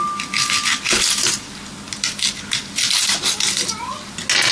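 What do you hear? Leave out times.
Lettuce leaves being torn apart by hand: crisp tearing and crinkling in irregular bursts.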